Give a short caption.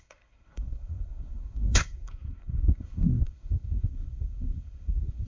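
Umarex Gauntlet .25-calibre PCP air rifle firing.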